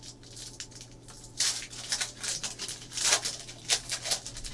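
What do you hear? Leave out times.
2014 Panini Contenders football trading cards being handled and slid against one another.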